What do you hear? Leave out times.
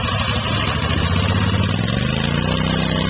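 Lifted golf cart's small petrol engine running as the cart drives over rough ground.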